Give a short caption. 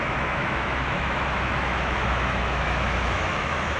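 Steady jet engine roar from airliners: a narrow-body jet taxiing close by on idle thrust.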